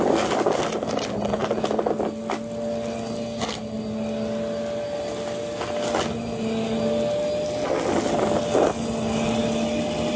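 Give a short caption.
Small white-and-blue upright vacuum cleaner running while pushed back and forth over carpet.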